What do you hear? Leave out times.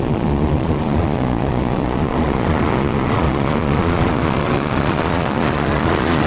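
Ocean surf breaking and washing across a rocky reef shelf: a steady loud rush that swells with each incoming wave and eases between them.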